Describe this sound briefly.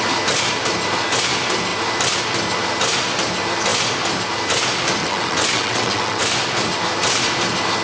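Horizontal pouch form-fill-seal packing machine with an auger powder filler running on test.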